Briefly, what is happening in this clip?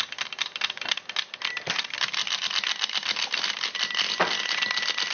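Clockwork motors of small plastic wind-up hopping toys running down, a fast, even clicking.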